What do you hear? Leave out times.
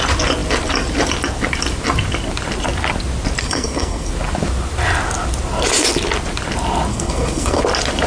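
Close-miked chewing and mouth sounds of someone eating a meal.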